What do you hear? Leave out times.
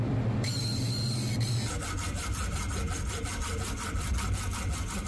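A tool cutting or shaping wood.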